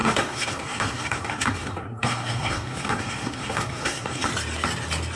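A flat metal spatula stirring and scraping thick banana halwa around a metal pan, with quick irregular clinks of metal on metal. The halwa has thickened after long continuous stirring over the flame.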